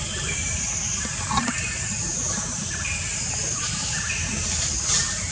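Steady high-pitched drone of an insect chorus, with a few short faint chirps and a couple of soft clicks over it.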